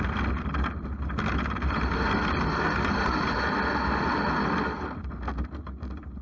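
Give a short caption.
A bobsleigh's steel runners rumbling and scraping on the ice track at speed, a loud steady roar of noise.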